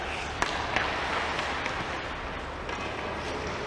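Ice hockey play: skates scraping and carving the ice in a steady hiss, with two sharp stick or puck clacks about half a second and a second in.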